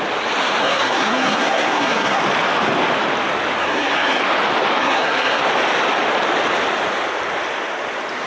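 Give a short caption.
Sea surf on a beach: waves breaking and washing in.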